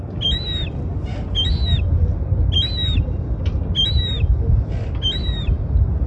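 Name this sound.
gull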